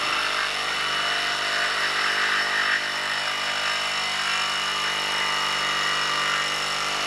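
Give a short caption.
Ridgid 18-volt cordless one-handed reciprocating saw cutting through a thick-walled steel fence-post pipe, about an eighth of an inch thick. The motor runs under load with the blade sawing steadily through the metal. The sound drops a little quieter late on.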